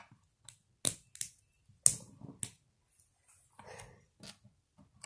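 Lego plastic clicking as black Technic connector pins are pushed into the holes of grey Lego bricks: a handful of sharp clicks at uneven intervals, the loudest about two seconds in.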